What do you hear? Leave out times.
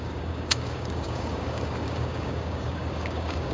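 Steady low rumble of open-air ambience by the water.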